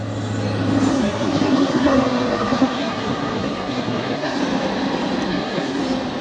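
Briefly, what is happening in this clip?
Union Pacific diesel-hauled freight train approaching and passing.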